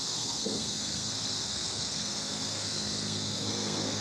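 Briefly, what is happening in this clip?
Steady, high-pitched chorus of insects droning without a break.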